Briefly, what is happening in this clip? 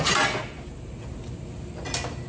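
Sheet steel clanking and rattling as a freshly bent piece is handled against metal, in five or so separate knocks.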